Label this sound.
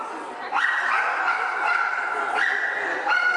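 dog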